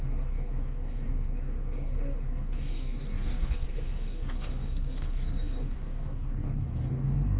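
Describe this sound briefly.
Mercedes-Benz Citaro city bus's diesel engine running steadily at idle.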